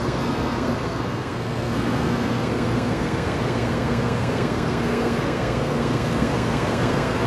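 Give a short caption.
700 series Hikari Rail Star shinkansen rolling past the platform at low speed: a steady rumble of the cars with a low hum.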